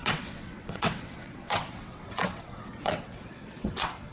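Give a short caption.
Fingertips poking into a flat sheet of metallic blue slime, each poke giving a sharp pop.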